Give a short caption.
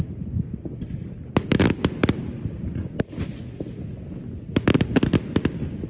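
Aerial fireworks shells bursting one after another.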